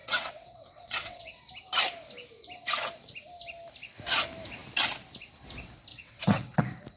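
Steel mason's trowel scraping and knocking in a metal mortar pan as mortar is scooped, about one sharp stroke a second. Birds chirp in the background.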